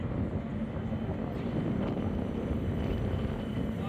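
West Midlands Metro tram running along a city street, a steady vehicle noise over general street sound.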